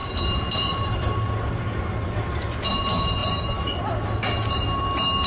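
Kiddie boat ride running: a steady low mechanical rumble, with three bursts of rapid metallic clicking and clanking, one at the start, one about two and a half seconds in and one near the end.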